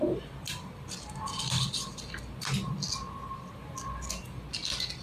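Scissors snipping the edges of a small folded piece of green paper: several faint, separate snips about a second apart.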